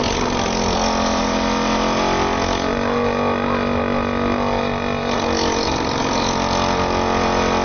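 Electric bench polishing machine running with a steady motor hum while the edge of a sandal sole is pressed against its spinning sanding wheel: side polishing of a cut slipper sole. Two hissing, grinding passes, the first breaking off about three seconds in and the second starting about five seconds in.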